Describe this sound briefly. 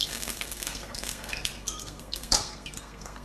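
Melted ghee poured into hot oil in a steel wok.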